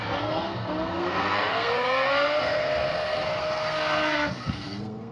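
Drift cars' engines held at high revs through a tandem drift, over the noise of tyres spinning in smoke. The engine note climbs in pitch over the first couple of seconds, holds high, then drops off about four and a half seconds in as the driver lifts.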